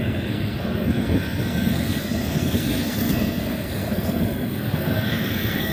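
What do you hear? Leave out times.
BNSF double-stack intermodal freight cars rolling past on the mainline: a steady rumble of steel wheels on rail with a faint high whine.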